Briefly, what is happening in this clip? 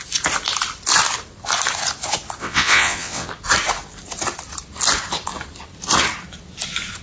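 Hands squeezing, kneading and stretching slime and soft clay, making rapid sticky clicks and crackles.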